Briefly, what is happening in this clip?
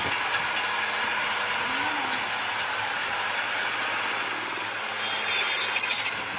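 Heavy diesel trucks running, a steady traffic noise, with people talking in the background.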